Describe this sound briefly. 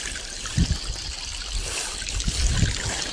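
Water from a sump pump hose pouring into a 6-inch PVC piling, with a steady trickling and splashing, as the pipe is jetted down into the lake bottom.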